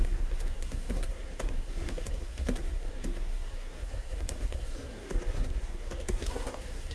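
Typing on a computer keyboard: an irregular run of quiet keystroke clicks.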